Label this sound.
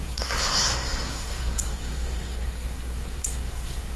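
computer mouse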